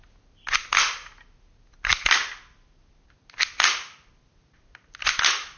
BB gun cocking 2
Pistol cocking : Clicking spring, sliding metal. Recorded on a ZOOM h6 handheld recorder. No processing.
reload, pistol, gun, handgun, OWI, cock